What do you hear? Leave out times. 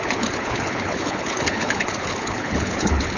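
Heavy monsoon rain falling steadily on leaves, ground and water.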